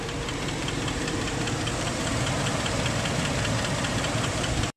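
Chevrolet Tahoe V8 idling steadily with a light, even ticking several times a second. About five seconds in the sound cuts off abruptly, and a few sharp metal clicks follow as a barn door's latch is worked.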